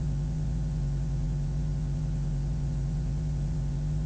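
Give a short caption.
Steady electrical mains hum with a stack of buzzing overtones and faint hiss, unchanging throughout; no sound from the scene itself is on the track.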